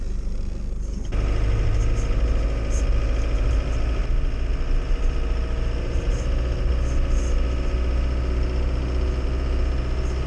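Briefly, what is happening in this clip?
The 2.0-litre turbodiesel engine of a 1993 Iveco Turbo Daily truck running under load while driving, heard from inside the cab.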